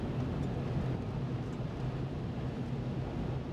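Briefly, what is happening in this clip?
Vehicle driving on a gravel road, heard from inside the cabin: a steady low rumble of engine and tyres, with a few scattered sharp clicks.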